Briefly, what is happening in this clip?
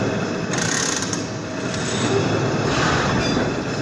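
Horizontal veneer slicer running, a steady loud mechanical clatter of gears and moving parts.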